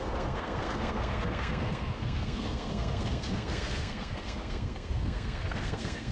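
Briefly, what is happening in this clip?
Wind noise on the microphone over a steady low rumble, with many short knocks and rattles throughout.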